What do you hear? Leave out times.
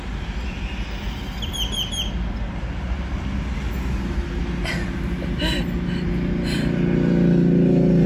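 Steady traffic rumble from a multi-lane road.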